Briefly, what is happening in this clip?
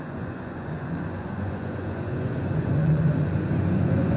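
EP2D electric multiple unit passing close by.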